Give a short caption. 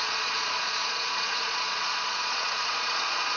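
CNC wood lathe spinning up.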